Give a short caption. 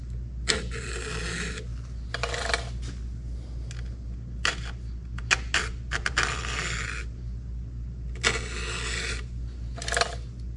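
Hand file scraping the sides of the rakers (depth gauges) on a full-chisel 33RS saw chain clamped in a vise. Short rasping strokes come one at a time with pauses between, over a steady low hum.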